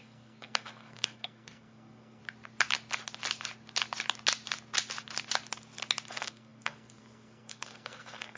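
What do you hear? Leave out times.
Foil blind bag crinkling as it is squeezed and handled, snipped open with scissors, and its plastic inner packaging rustling as it is taken out. The crinkling comes in several spells.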